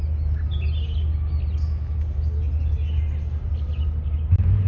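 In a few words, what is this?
bird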